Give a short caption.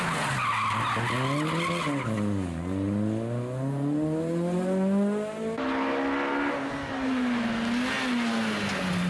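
Rally cars driven hard through a tight tarmac hairpin, one after another: engines rev up and drop back repeatedly through the gear changes and braking, with tyre squeal and skidding.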